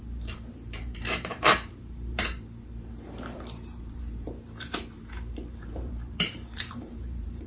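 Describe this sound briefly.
Close-miked chewing of Indomie pancit canton instant noodles, wet mouth sounds broken by irregular sharp clicks and smacks.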